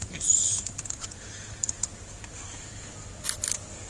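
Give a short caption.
A few scattered computer keyboard clicks.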